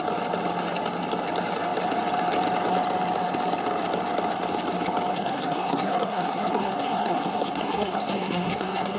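Hayward TigerShark PM1612 robotic pool cleaner running at the waterline: a steady motor hum, with water churning and splashing out of its pump outlet.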